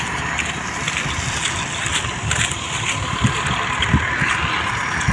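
Wind buffeting the microphone in irregular low gusts, over a faint, steady distant engine hum.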